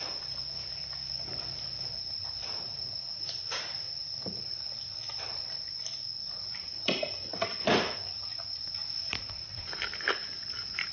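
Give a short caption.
Pets eating: irregular crunches, clicks and knocks of chewing, including a dog crunching dry kibble from a stainless-steel bowl.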